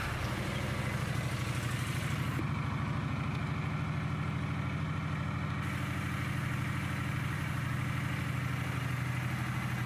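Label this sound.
motorcycle engine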